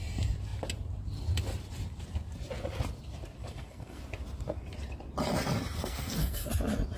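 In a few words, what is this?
plant rustling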